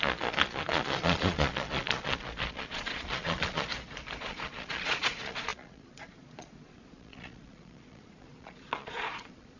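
Kitchen knife sawing through a crusty baguette on a wooden chopping board: a dense, crunchy rasp of quick strokes for about six seconds. After that it goes quieter, with a few knife knocks on the board as cherry tomatoes are cut.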